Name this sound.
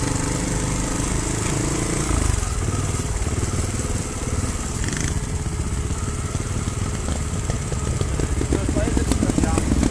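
motorcycle engine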